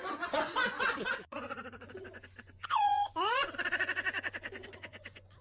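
Domestic cat yowling: a long falling cry, a quick rising one, then a drawn-out rapidly pulsing, rattling call, and another falling cry near the end. A person laughs briefly at the start.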